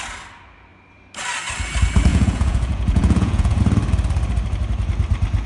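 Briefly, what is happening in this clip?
Royal Enfield Thunderbird single-cylinder four-stroke engine being started: the starter whirs briefly and stops.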